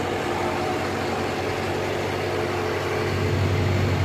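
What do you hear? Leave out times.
Boat engine running steadily at cruising speed, a low hum over the rush of the churning wake.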